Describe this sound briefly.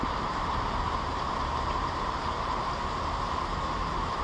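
Steady rain falling on wet pavement and parked cars.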